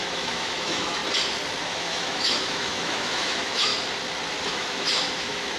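Rotary cap-orienting machine running, with a steady rattle of metal caps tumbling in its bowl and a sharp click about every second and a quarter.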